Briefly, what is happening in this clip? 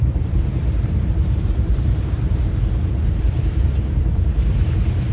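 Sea waves washing in under a steady low rumble.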